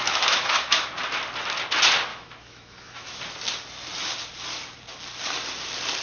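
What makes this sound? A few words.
plastic wrap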